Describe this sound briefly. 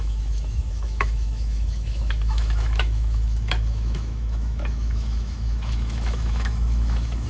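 Scattered light taps and clicks at irregular intervals.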